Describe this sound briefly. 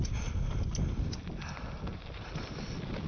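Wind buffeting a camera microphone over the rumble and rattle of a mountain bike rolling down a rocky dirt trail.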